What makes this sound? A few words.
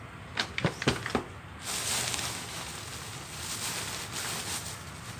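plastic bag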